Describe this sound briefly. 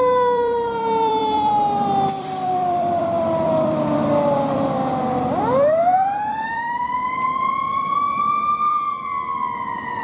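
Fire engine's diesel engine running as it pulls out.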